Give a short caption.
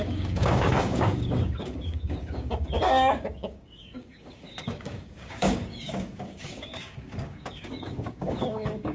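Aseel chickens clucking and calling in wire-mesh cages, with scattered clicks and knocks.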